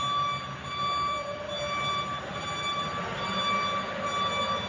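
Komatsu GD511A motor grader running: a low diesel rumble under a steady high-pitched whine that breaks off briefly a few times.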